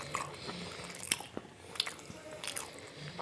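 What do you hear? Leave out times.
A person chewing and biting food close to the microphone, with many crisp, irregular crunches and clicks.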